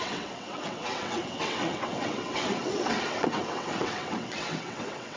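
Steam tank engine W24 Calbourne, an Adams O2 0-4-4T, on the move: a steady hiss of steam broken by uneven short chuffs from its exhaust.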